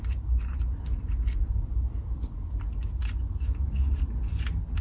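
Small screws being turned out by hand from the metal restrictor plate of a scooter variator: scattered light metallic clicks and scrapes.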